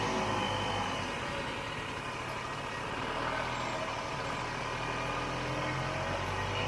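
1967 Ski-Doo Olympique's 250cc single-cylinder two-stroke engine running under way. It eases off in the middle and picks up revs again near the end.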